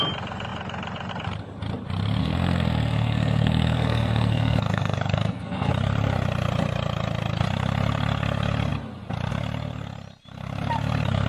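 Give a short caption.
Tractor engine running steadily.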